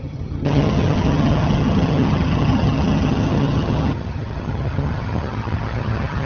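City street traffic noise: a steady rushing sound with no clear engine note. It jumps louder abruptly about a second in and drops back abruptly about four seconds in.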